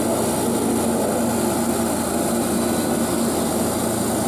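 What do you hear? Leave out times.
Keihan electric commuter trains, one a 2200-series, pulling out along the station tracks: a steady running rumble of wheels and traction motors with a low hum.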